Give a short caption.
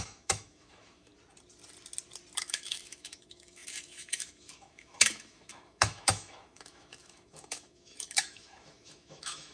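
Eggs knocked against the rim of a ceramic pie dish and cracked open: sharp knocks, mostly in pairs, with lighter clicks of shell handling in between.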